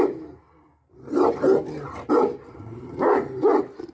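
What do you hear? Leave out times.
Pakistani bully dog barking in volleys of deep barks, several in quick succession, with short pauses and a low growl between the volleys.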